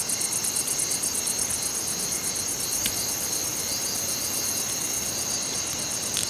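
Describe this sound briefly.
Night insect chorus: crickets trilling steadily, a high, fast, even pulsing.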